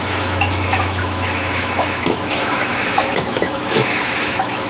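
A few short, sharp clicks and light taps from hands handling wire and tools against a plastic tackle box, over a steady low hiss.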